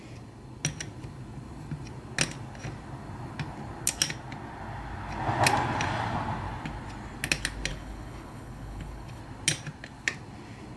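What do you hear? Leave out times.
Adjustable wrench working a brass fitting on an H6 SU carburettor as it is tightened down: scattered small metal clicks and clinks.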